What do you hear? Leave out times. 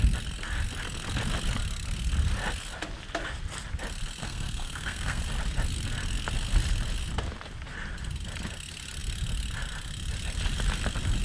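Mountain bike ridden down a rough, muddy dirt trail: tyres rumbling over roots and mud.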